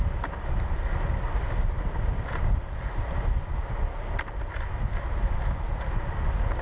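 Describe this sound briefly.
Skateboard wheels rolling fast on asphalt, a steady rumble with wind buffeting the microphone and occasional sharp clicks.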